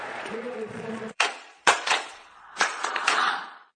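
Basketball arena crowd noise, cut off about a second in by a short logo sting: a handful of sharp, ringing hits, each dying away, that fade out near the end.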